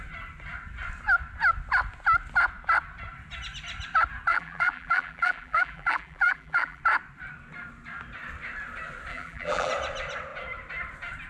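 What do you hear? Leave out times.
Wild turkeys yelping.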